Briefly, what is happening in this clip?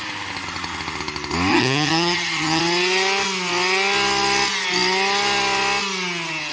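Stihl two-stroke brush cutter cutting tall grass, its engine revving up and dropping back again and again as the throttle is worked.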